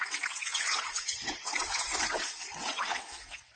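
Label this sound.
water splashing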